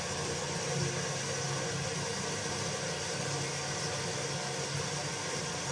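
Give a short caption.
Low-level toilet cistern refilling after a flush: a steady rush of water through the fill valve with a low hum.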